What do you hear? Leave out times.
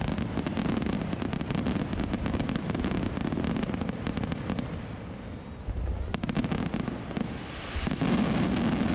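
Large aerial fireworks display in a sustained finale barrage: dense, overlapping shell bursts and crackle, one after another.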